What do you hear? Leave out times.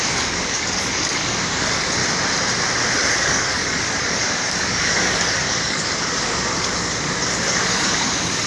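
Steady rushing water noise from an outrigger boat moving through calm water.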